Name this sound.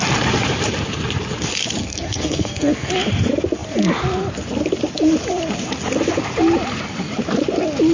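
pigeon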